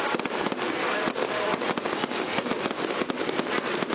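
Fireworks display: a dense, rapid barrage of bangs and crackles from aerial shells bursting one over another, with no break.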